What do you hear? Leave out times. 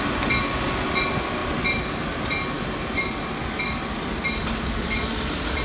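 Rock Island GP7R diesel locomotive passing slowly with a coach, its engine rumbling and its wheels squealing on the curve.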